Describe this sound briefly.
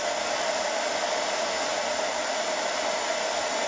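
Hand-held hair dryer switched on and running steadily without its concentrator nozzle, blowing air straight down onto wet acrylic pour paint.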